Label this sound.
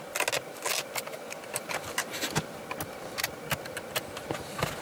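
laptop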